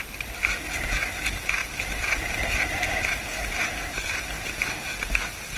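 Ridden chestnut horse moving along grass, with rhythmic hoofbeats and tack sounds about three times a second. Wind rumbles on the microphone underneath.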